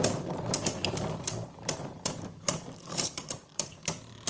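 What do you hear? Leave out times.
Beyblade Burst spinning tops clashing in a plastic Beystadium, each hit a sharp plastic click.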